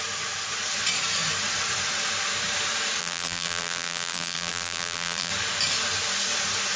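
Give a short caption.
Salmon, onion, tomato and bell pepper sizzling steadily in a stainless steel wok, stir-fried with a metal spatula that scrapes and clicks against the pan several times.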